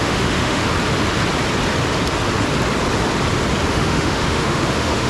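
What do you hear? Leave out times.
Steady rush of a mountain headwater stream, fast water running over rocks as one loud, even noise that does not change.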